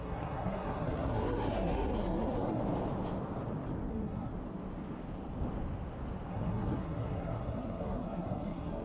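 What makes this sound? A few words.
wind noise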